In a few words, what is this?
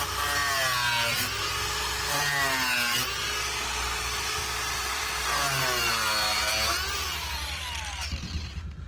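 angle grinder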